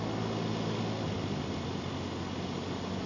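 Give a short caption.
Cessna 172's piston engine and propeller droning steadily in the cockpit on final approach.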